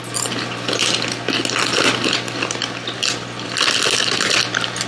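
Baked Cheetos snacks crunched and chewed in irregular bites. About four seconds in, a dense spell of crackling as a hand rummages in the crinkly snack bag.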